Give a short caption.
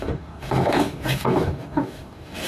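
A goat gnawing and scraping with its mouth at a fixture on a wooden stall wall.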